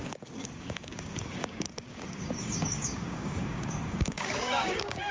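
Scattered knocks and rustling over a steady noisy hiss, then people talking near the end.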